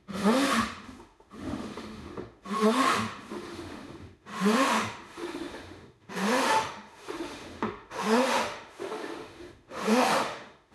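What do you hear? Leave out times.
700 mm ECE wooden frame saw with a fine-toothed Japanese turbo cut blade rip-cutting a board along the grain by hand.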